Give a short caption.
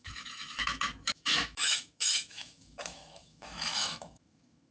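Close-up food-preparation sounds in quick succession: a knife slicing a lemon on a wooden chopping board, clinks and taps of utensils and dishes, and gloved hands working a wet masala marinade into fish.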